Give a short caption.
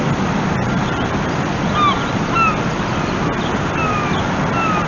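A bird calling several times in short, squealing notes over a steady hiss of outdoor background noise.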